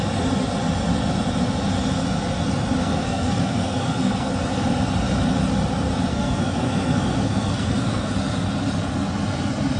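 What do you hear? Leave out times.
Steady roar of a gas burner firing under a large karahi of hot oil, with jalebi batter sizzling as it fries.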